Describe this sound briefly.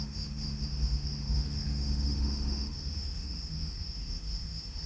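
Crickets chirping in a steady, evenly pulsing high trill, over a low rumble from farther away.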